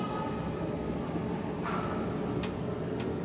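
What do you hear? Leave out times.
Workshop noise in a metalworking hangar: a steady hiss with scattered sharp metallic clicks and taps.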